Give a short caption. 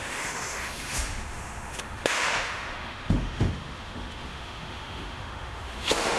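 Funke Honey Badger firecracker.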